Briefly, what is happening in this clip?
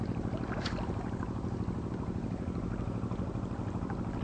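Steady low engine drone of a boat running, unchanging throughout.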